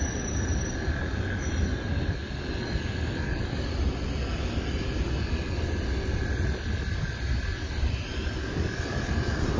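Steady city street noise: a continuous low rumble of traffic and machinery with a faint, steady high whine over it.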